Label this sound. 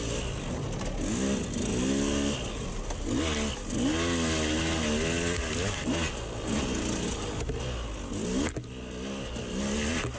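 dirt bike engine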